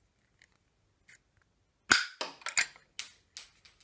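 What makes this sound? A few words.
pipe cutter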